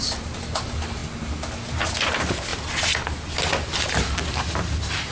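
Scattered paper rustling and light knocks as papers and belongings are handled, several in quick succession in the middle, over a steady low room hum.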